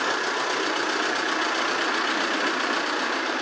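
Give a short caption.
Vehicle noise on a city street.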